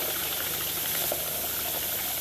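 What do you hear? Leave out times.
Makgeolli poured into a large metal basin of frothy rice-wine bread batter, the liquid splashing and gurgling over a steady hiss and low hum.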